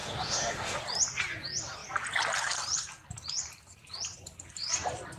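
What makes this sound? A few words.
bird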